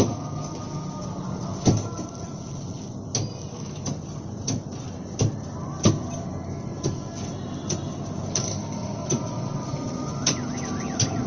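Street juice-stall ambience: a steady low rumble of traffic with sharp knocks and clinks of utensils and containers coming irregularly, more than a dozen of them.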